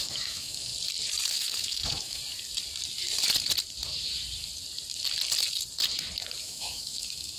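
Hands squeezing and kneading wet sand-cement mud in a basin: wet, hissy squishing with many sharp clicks, coming in repeated swells as the fingers work through the paste.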